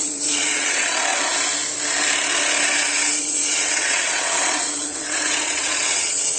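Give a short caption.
Wood lathe motor running with a steady hum while a hand-held turning tool scrapes and cuts the spinning wood in loud passes.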